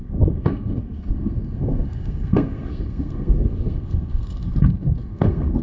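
Aerial firework shells bursting: a series of sharp bangs one to two seconds apart, each followed by a low rumble.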